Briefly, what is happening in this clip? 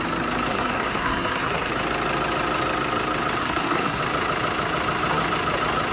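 A vehicle's engine idling steadily.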